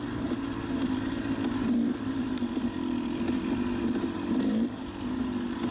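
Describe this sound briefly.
Off-road motorcycle engine running.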